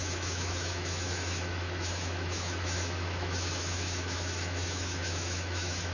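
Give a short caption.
Aerosol can of Rust-Oleum Peel Coat hissing as it sprays a medium-wet coat, in passes broken by brief pauses, over the steady hum of a ventilation fan.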